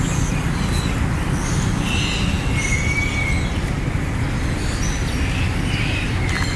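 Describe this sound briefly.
Outdoor street ambience.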